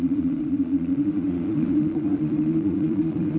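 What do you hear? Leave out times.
Boeing 777-200 jet engines heard from inside the cabin over the wing while the aircraft moves on the ground.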